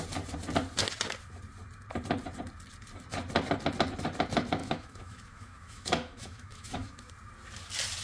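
Crinkly plastic Milo packet being handled and shaken over a mug, giving bursts of short crackles and taps as the chocolate malt powder is tipped in.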